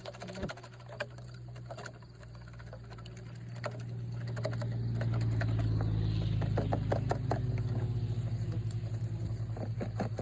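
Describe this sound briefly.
Bumblebees buzzing as they are shaken out of a plastic vacuum-collection bottle into a nest box.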